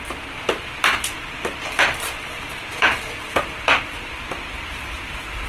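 A curved iron pry bar striking a small wooden packing crate, about ten sharp, irregular knocks over roughly five seconds as the crate is broken open.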